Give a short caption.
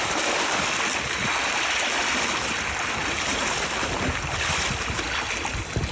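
Sea waves washing in and surging at high tide, the rush of water swelling and ebbing several times, with wind buffeting the microphone in low thumps.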